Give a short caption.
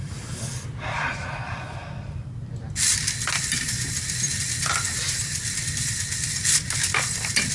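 A VEX metal-kit marble sorter running.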